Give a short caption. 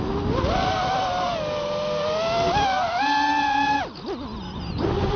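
Racing quadcopter's electric motors and propellers whining, picked up by the onboard camera, the pitch stepping up and down with the throttle.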